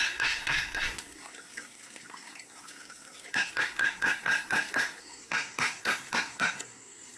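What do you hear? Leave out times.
Knife blade chopping into a green bamboo stalk: quick bursts of five to eight sharp knocks, each strike ringing briefly off the hollow bamboo.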